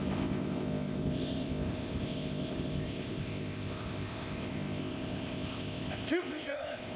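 Steady wind and road noise from a motorcycle riding at speed on a paved road, wind rushing over the microphone. A man's voice starts speaking near the end.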